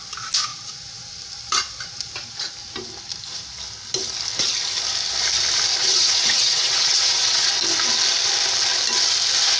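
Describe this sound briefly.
Ginger-garlic paste going into browned onions in hot oil in a kadhai: a few knocks and scrapes of a spoon against the pan.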